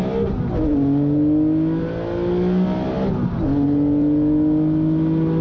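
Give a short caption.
First-generation Acura NSX's V6 engine heard from inside the cabin, pulling hard under acceleration.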